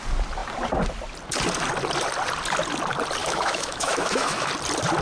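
Canoe paddle strokes: the blade pulling through lake water with splashing and dripping, growing louder and busier about a second in.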